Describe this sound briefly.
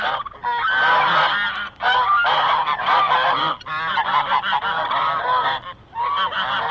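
A large flock of snow geese calling: a dense, unbroken chorus of many overlapping high honks and yelps.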